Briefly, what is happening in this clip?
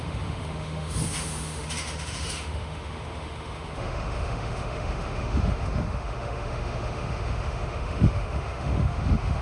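Heavy vehicle's diesel engine running steadily.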